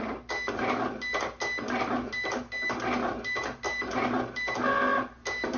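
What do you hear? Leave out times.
Cricut cutting machine running: its motors whine in shifting pitches as the blade carriage and mat move back and forth, cutting thick gasket material with a deep-cut blade.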